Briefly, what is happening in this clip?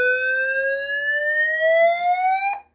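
All-evac signal from a Siemens Cerberus Pyrotronics MXLV voice fire alarm panel.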